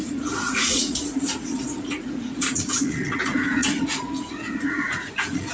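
A person chewing a mouthful of rice and egg with open-mouthed, wet smacking clicks, over a low steady hum.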